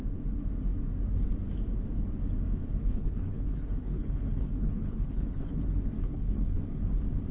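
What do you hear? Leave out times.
Steady low rumble of a pickup truck driving at road speed, heard inside the cab: engine and tyre road noise.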